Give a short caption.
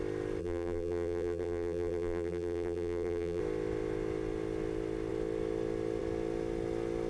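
Jawa Betka 50 moped engine running steadily under way.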